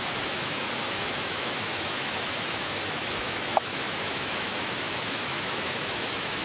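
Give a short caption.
Steady rushing of a waterfall, with a few short sharp clicks.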